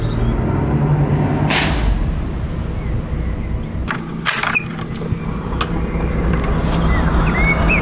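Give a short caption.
A narrowboat engine running steadily under a rushing noise of water and wind. After a sudden cut, birds chirp over a lower, steady engine hum.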